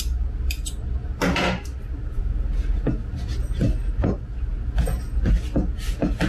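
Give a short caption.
Metal fork clicking and scraping against a plastic mixing bowl as it cuts butter into flour and brown sugar for a crumb topping. There are a couple of heavier scrapes early on.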